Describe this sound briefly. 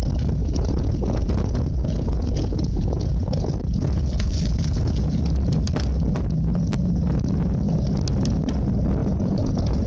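Mountain bike riding fast downhill on a dirt trail and onto pavement, heard from a handlebar-mounted camera: a loud, dense low rumble of wind on the microphone, tyre and frame rattle.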